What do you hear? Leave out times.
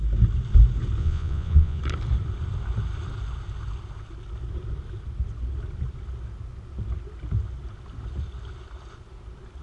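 Sea kayak being paddled through breaking surf: water rushing and splashing against the hull and paddle blades, with heavy wind buffeting on the deck-mounted microphone.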